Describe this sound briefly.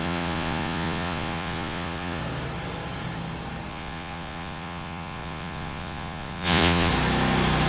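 Woodland Mills HM130 bandsaw mill's petrol engine running at idle.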